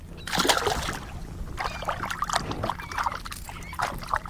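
Water splashing and trickling as a speckled trout is released by hand over the side of a kayak, with the loudest splash about half a second in.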